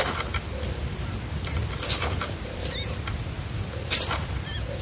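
Jungle babbler nestlings giving short, high-pitched begging cheeps in small groups every second or so, with a few brief rustles between them.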